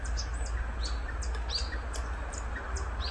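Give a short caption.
Birds calling faintly in woodland.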